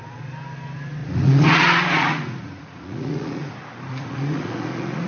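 Mercedes-Benz W221 S-Class with a custom aftermarket exhaust pulling away under acceleration: a loud burst of exhaust rasp about a second in, then the engine note rises and falls twice more as it drives off.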